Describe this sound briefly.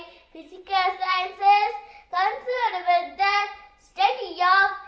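A boy's voice speaking in short, emphatic phrases with brief pauses between them.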